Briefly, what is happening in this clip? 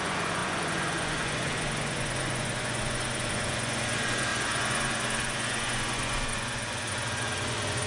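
Toyota 5VZ-FE 3.4-litre V6 running with an open cone-filter cold air intake, mostly at a steady idle.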